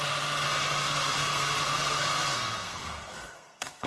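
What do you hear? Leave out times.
Electric heat gun blowing steadily.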